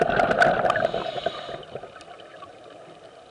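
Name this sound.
scuba bubbles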